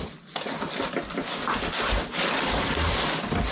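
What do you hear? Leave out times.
Hands rummaging through packing peanuts in a cardboard box: irregular rustling and crunching with scattered knocks against the cardboard.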